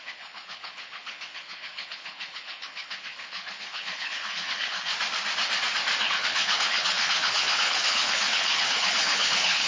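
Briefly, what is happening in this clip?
Victorian Railways R class Hudson steam locomotive R711.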